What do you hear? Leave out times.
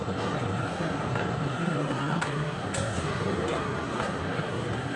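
Steady street noise of road traffic.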